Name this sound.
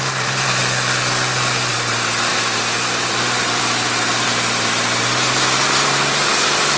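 tractor engine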